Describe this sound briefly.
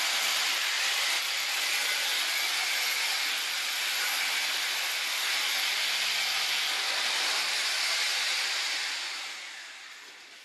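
A power tool running with a loud, steady rushing noise.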